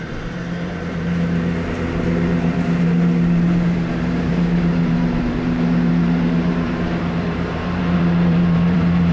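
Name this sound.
leaf blower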